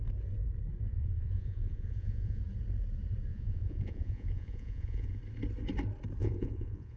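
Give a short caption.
Cyclocross bike ridden at race pace: a steady low rumble of wind on the microphone.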